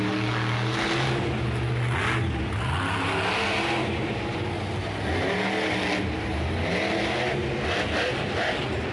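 Kraken monster truck's supercharged V8 engine running and revving repeatedly as the truck drives the dirt course, the engine pitch climbing and dropping several times.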